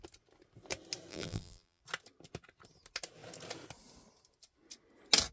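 Utility knife cutting the tape on a cardboard box, with scattered light clicks and scrapes of the blade against the cardboard, and a sharper knock from the box near the end.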